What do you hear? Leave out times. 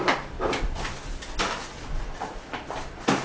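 Scattered knocks and clatter throughout, like cupboard doors or drawers opening and closing, from someone moving about the room away from the table.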